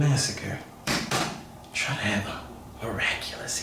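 A man's voice making short, breathy sounds with no clear words, with two sharp clicks close together about a second in.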